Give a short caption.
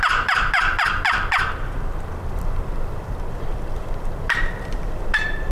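Turkey box call worked in hen yelps.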